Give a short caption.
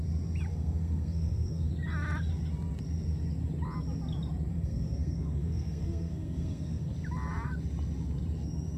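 Outdoor ambience of bird calls.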